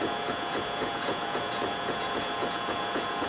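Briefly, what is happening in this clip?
Ultimaker Original 3D printer running a print.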